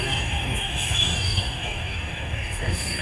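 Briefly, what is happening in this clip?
E657-series electric express train rolling past on the track, its wheels rumbling over the rails and fading steadily as the last car moves away, with a few faint high wheel squeals.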